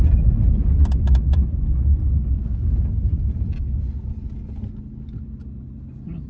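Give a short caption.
Car engine and tyre rumble heard from inside the cabin, fading as the car slows down and settles to a low steady idle hum.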